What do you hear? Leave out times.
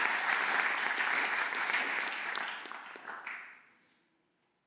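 Audience applauding.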